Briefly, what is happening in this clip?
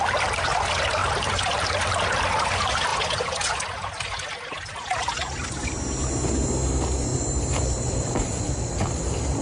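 A small stream trickling and babbling over rocks, a dense, even water sound.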